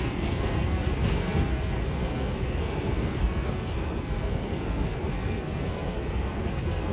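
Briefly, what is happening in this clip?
Inside a New York City subway car on the A train, running along the track.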